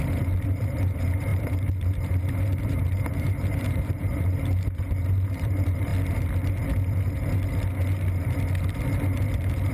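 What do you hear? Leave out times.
Steady, loud rumble of a bicycle riding over wet pavement, picked up by a seat-post-mounted GoPro Hero 2 camera as road vibration and wind noise.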